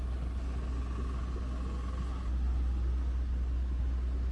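Steady low rumble of airport apron noise beside a parked airliner, with a faint steady whine during the first half. It gets slightly louder about two and a half seconds in.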